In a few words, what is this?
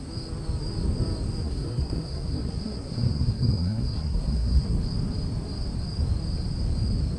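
insects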